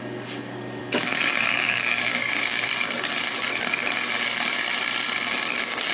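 Flux-core MIG arc struck about half a second in, then crackling and spitting steadily as the Harbor Freight flux-core welder burns .030 Vapor self-shielded wire, over a steady low hum. Turned down to setting 7, the wire is still not running well, rough and stubborn.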